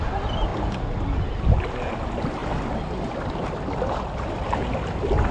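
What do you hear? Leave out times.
Wind rumbling on the microphone over shallow seawater sloshing as a person wades among rocks.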